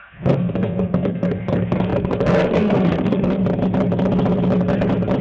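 Kick-started motorcycle engine firing up abruptly about half a second in, then running loud and steady, with a brief rev up and back down around the middle.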